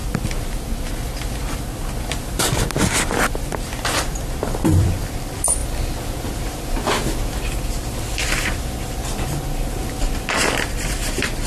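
Irregular soft scraping and rustling of a calligraphy brush and hand moving over rice paper, with a few louder scratchy strokes and a low thump about four and a half seconds in, over a steady low room hum.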